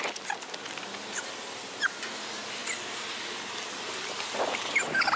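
Skateboard wheels rolling over pavement with a steady hiss, and a few sharp clicks and clacks of the board, one about two seconds in and a louder one about five seconds in.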